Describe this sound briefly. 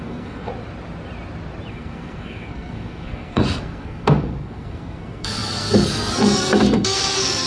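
Power drill running in wood on the platform's wooden framing.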